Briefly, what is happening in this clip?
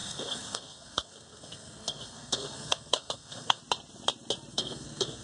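Metal ladle clanking and scraping against a large iron wok as shredded cabbage, onion and capsicum are stir-fried, over a steady sizzle. The clanks start sparse.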